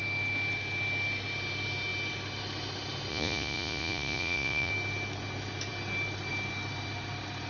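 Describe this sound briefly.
Hot-air seam sealing machine running: a steady blower rush with a constant high-pitched whine over a low hum.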